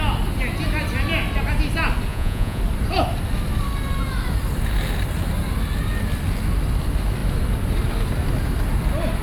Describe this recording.
Skates field, Many children learn skates, Aircraft flying through